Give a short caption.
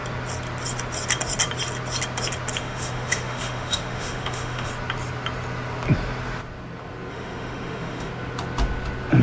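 A light bulb's threaded metal base being screwed into a keyless lamp holder.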